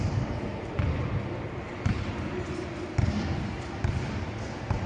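A basketball being dribbled on a concrete court, one bounce about every second.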